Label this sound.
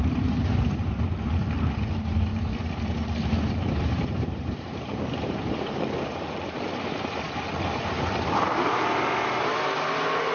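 dragster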